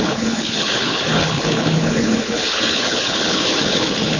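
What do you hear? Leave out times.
Wood lathe spinning a silver maple box blank while a gouge hollows its inside: a steady rushing hiss of cutting.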